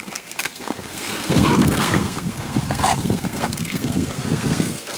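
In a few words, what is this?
camera handling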